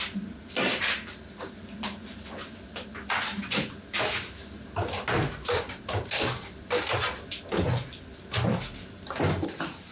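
Slow, irregular footsteps and wooden knocks on a wooden staircase and floorboards, the loudest about a second in.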